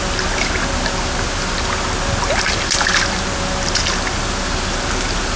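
Hooked salmon swirling and splashing at the surface of shallow river water, with one short sharp splash about two and a half seconds in, over the faint steady flow of the river.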